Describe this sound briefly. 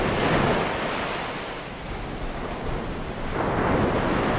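Ocean surf breaking and washing up a beach.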